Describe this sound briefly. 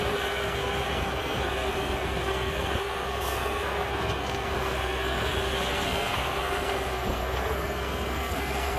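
Heavy diesel construction machinery running steadily: a low engine rumble with a steady mid-pitched whine on top.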